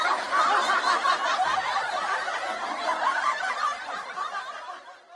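A group of people laughing, many voices at once, fading out near the end.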